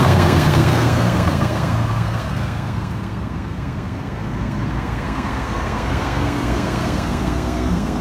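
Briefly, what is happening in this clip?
A motor vehicle engine running.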